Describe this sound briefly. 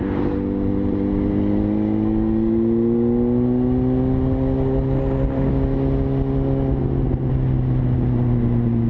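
An engine running steadily throughout.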